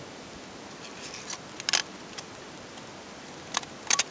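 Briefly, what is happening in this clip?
Light clicks of metal parts being handled on a scooter's removed cylinder head.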